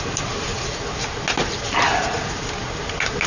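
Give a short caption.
A small plastic spray bottle spritzing water onto acrylic paint in a foam tray: short hissy sprays and clicks of the pump.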